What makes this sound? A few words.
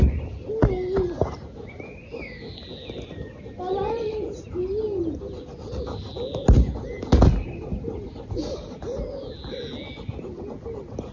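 football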